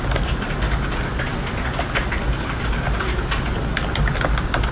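Computer keyboard being typed on, an irregular run of sharp key clicks as a username is entered, over a steady low hum.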